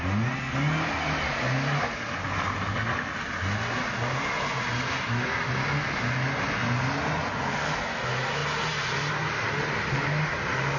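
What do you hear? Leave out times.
Opel Omega's 2.0-litre 16-valve twin-cam four-cylinder engine revving up and down over and over as the rear-wheel-drive car is slid round in circles on a wet surface, with a steady hiss underneath.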